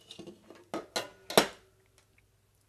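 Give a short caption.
Small hardware being handled.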